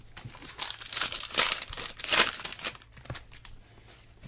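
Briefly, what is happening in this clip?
Foil trading-card pack wrappers being torn open and crinkled by hand, in repeated bursts of crackly rustling.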